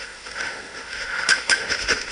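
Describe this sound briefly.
Paintball markers firing in rapid strings of shots, several bursts of quick cracks coming and going, with shouts heard in between.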